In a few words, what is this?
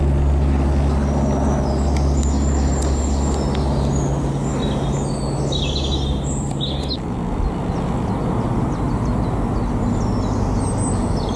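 light aircraft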